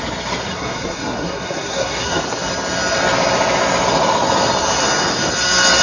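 1996 International school bus's 7.3-litre turbo-diesel V8 idling after a cold start, growing louder partway through. Near the end it turns to a steadier, louder low hum with held tones over it as it is heard from the entrance steps, which likely includes the bus's dash buzzer starting.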